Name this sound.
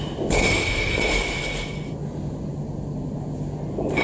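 barbell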